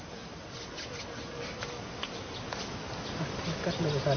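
Insects droning steadily on one high, unbroken pitch, with two faint ticks around the middle.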